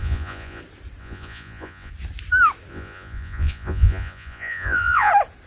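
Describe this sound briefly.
Young Maremma–Great Pyrenees puppies whimpering.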